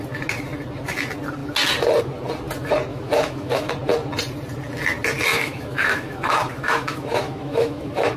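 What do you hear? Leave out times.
Close-miked crunching and chewing of hard roasted clay lumps, sharp crackly crunches.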